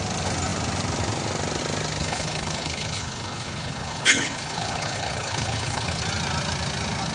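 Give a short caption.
Busy street-market ambience: many voices talking at once over a steady low engine hum from nearby traffic.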